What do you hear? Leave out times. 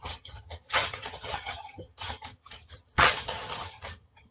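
A foil pack of 2015/16 O-Pee-Chee Platinum hockey cards being torn open by hand, its wrapper giving a series of short crackling rips and crinkles.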